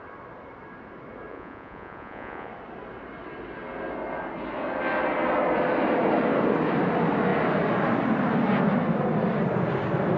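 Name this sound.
jet airliner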